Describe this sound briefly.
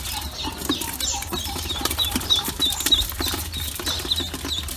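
A brood of ducklings peeping.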